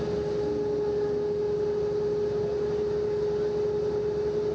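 Inside a 1994 Mercedes O405N city bus cruising at steady speed: the Mercedes OM447h diesel engine and ZF 5HP-500 automatic gearbox running under way, with a steady whine holding one pitch over the drivetrain and road rumble.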